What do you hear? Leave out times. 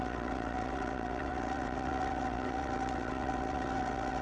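ATV engine running at a steady pace.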